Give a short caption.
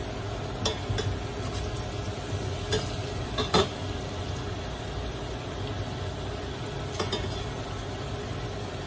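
Metal tongs clinking against a stainless steel pot and a wire strainer while lifting blanched vegetables out of simmering water, over a steady bubbling hiss.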